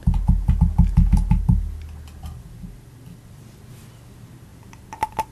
ink writing
Writing on paper with a dip pen. Misc ink bottle sounds and paper shuffling.